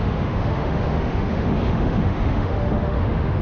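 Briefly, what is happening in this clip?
Sea surf surging and breaking around concrete tetrapod blocks, a steady rushing wash, with wind buffeting the microphone.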